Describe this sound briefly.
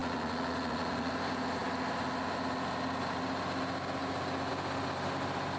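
Diesel engine of a 1954 Freightliner tanker running steadily under load, heard from inside the cab.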